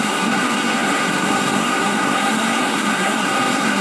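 Steady room noise: a constant hiss with a faint, high electrical whine of several steady tones, and no distinct events.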